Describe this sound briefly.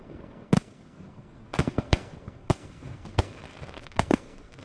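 Aerial firework shells bursting in rapid succession.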